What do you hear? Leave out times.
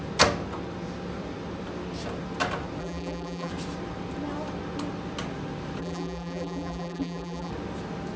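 Steady low hum of laundromat machines.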